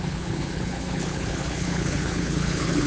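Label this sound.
engine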